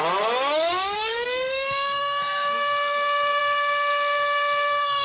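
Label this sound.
siren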